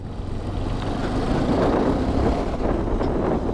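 KTM 390 Adventure's single-cylinder engine running while the motorcycle is ridden, mixed with wind and road rush. The sound swells over the first couple of seconds, then holds steady.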